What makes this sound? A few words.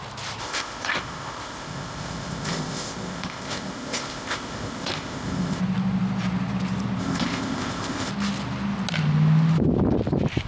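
softball glove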